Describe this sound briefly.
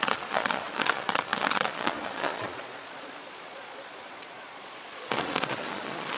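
Fireworks display.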